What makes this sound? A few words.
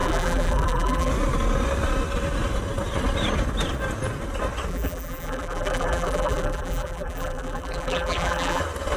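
motorcycle engine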